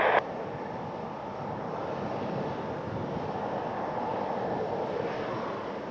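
Distant jet airliner engine noise: a steady rush that swells slightly in the middle and eases near the end. An air traffic control radio transmission cuts off abruptly about half a second in.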